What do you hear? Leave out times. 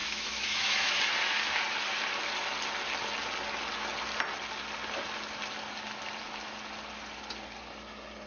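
Green beans, peppers and onions sizzling in a cast-iron skillet.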